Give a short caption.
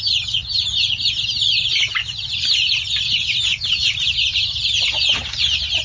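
Many chicks peeping without pause in high, overlapping cheeps, with hens clucking now and then and scattered knocks.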